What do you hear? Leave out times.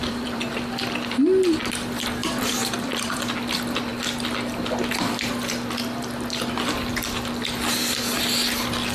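Close-miked eating of jjajangmyeon and tangsuyuk: chewing, with many small clicks of chopsticks and cutlery against dishes.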